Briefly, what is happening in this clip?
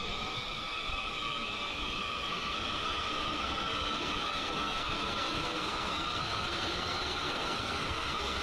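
South Western Railway electric multiple unit pulling out of the station, its traction motors giving a high whine that shifts in pitch as it gathers speed over the run of the wheels on the rails.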